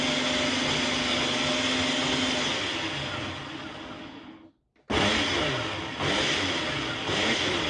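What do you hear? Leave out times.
Countertop blender motor blending a cooked chilli sauce: a short pulse.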